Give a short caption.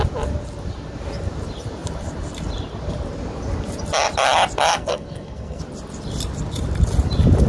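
Indian ringneck parakeet giving harsh, honking squawks.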